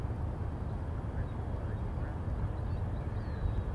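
Outdoor ambience: a steady low rumble of wind on the microphone, with a few faint, short bird chirps.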